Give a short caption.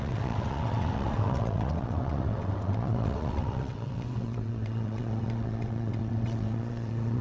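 BMW X3 30e plug-in hybrid driving with its windows open.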